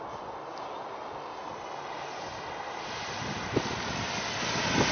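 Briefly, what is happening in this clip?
Propeller of a 2.2 m Yak 54 radio-controlled aerobatic model plane.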